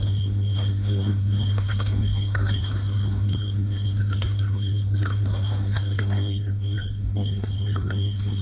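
Puppies chewing, heard as small scattered clicks and crunches. Under them run a steady low hum and a faint high-pitched chirp that repeats about three times a second.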